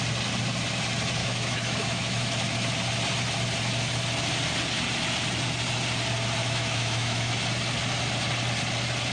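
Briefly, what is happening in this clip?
New Holland combine harvester running at steady speed as it cuts and threshes rice: a constant low engine hum with an even wash of machinery noise over it.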